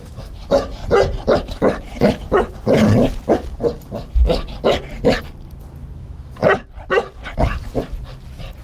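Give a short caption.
English cocker spaniel barking repeatedly, in short runs of sharp barks with pauses between them.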